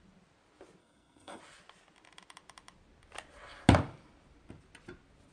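Handling noise from hands twisting thin wire around a foamiran flower: soft rustling and a run of small quick clicks, with one sharp knock a little after three and a half seconds in, the loudest sound, then a few lighter clicks.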